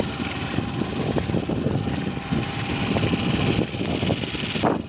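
Fishing boat's engine running steadily under a loud low rumble of wind buffeting the microphone.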